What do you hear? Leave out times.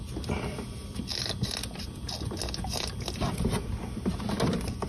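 Irregular light clicks, taps and scrapes of fingers working a coolant temperature sensor and its plastic connector loose from the engine's coolant housing.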